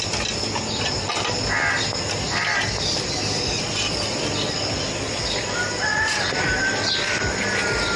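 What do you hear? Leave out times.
Blue-and-gold macaw calling.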